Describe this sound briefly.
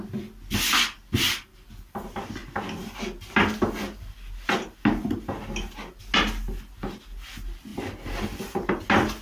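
Long thin wooden rolling pin (oklava) rolling and knocking on a round wooden board as thin dough sheets are rolled out: runs of quick wooden clacks and rubbing.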